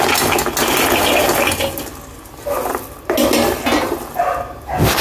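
Fried shakarpara pieces tipped from a steel plate into boiling sugar syrup in an aluminium kadhai, clattering in, then a steel spoon stirring and scraping against the pan. The clatter is busiest in the first two seconds, with a low thump near the end.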